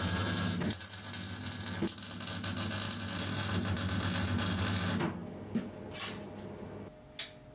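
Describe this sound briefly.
Arc welding on a steel frame.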